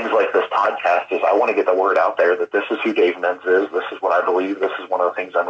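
Speech only: a man talking without pause, with a thin, phone-like sound.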